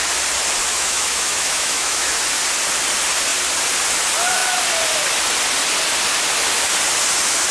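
Steady rush of a waterfall, an even, unbroken hiss of falling water. About halfway through, one short faint call arches over it.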